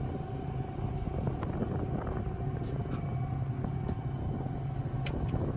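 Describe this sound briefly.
John Deere T550 combine harvester's diesel engine running steadily.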